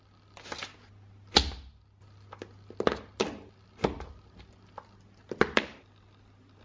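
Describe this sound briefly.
A high-heeled shoe stepping on and crushing a run of small crunchy and soft objects, among them a foil pinwheel, soft modelling clay and small plastic slime tubs.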